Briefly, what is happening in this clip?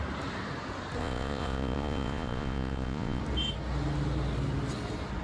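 Road traffic.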